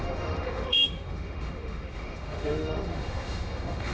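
Busy street-market background of traffic and crowd noise, with one very short, high-pitched horn toot about a second in and faint voices later.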